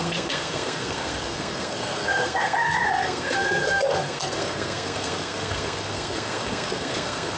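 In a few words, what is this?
rooster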